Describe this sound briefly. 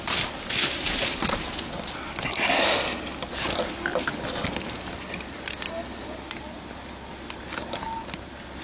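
Hoyt compound bow fired.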